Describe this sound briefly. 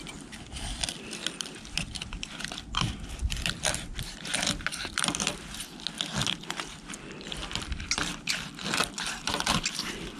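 Fillet knife cutting into a crappie on a plastic cutting board: an irregular run of short crunching and scraping strokes as the blade works through the scaled skin and flesh.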